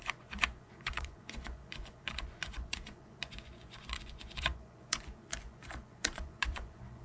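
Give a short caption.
Fingertips tapping and pressing the keys of a backlit computer keyboard, in irregular runs of clicks with short pauses between them.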